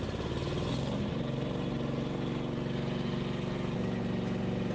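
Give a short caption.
Briggs & Stratton Vanguard 16 hp V-twin engine on a Toro Proline walk-behind mower, running just after being jump-started off a dead battery.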